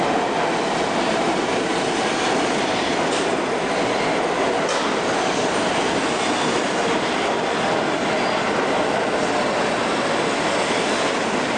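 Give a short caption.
R46 subway train pulling into an underground station and running along the platform past the listener: a loud, steady noise of wheels and running gear on the rails, with a few sharp clicks here and there.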